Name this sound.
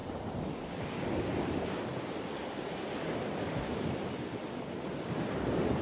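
wind and waves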